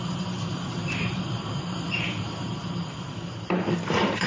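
Spice shakers handled while seasoning a pot. There are two faint shakes of salt over the pot, then about three and a half seconds in a burst of sharp knocks and clatter as the shaker and jars are put down and picked up. A steady low hum runs underneath.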